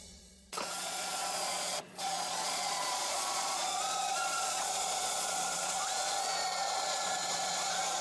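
A brief thump, then a power drill running steadily as it bores mounting holes into the wall, with a short stop about one and a half seconds in. The drill cuts off abruptly near the end.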